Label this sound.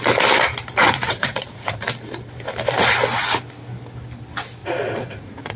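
plastic bag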